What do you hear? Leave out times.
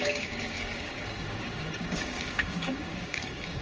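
Water pouring from a plastic watering can into a tall square steel quench tank, splashing inside the hollow tube.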